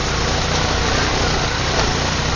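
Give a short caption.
Quad (ATV) engine running while riding a rough dirt trail, heard from on board the machine.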